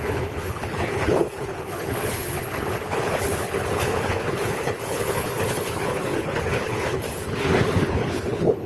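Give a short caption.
Freight cars, mostly tank cars, rolling past on steel wheels.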